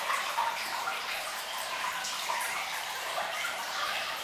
In the Saint-Georges d'Hurtières underground mine, water is quietly flowing.
Saint-Georges-d'Hurtières, France, 8 June 2017, 08:00